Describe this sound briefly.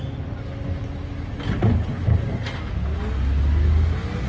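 Garbage truck working a short way off.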